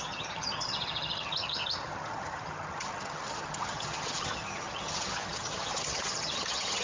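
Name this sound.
footsteps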